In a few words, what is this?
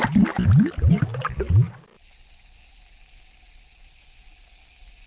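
water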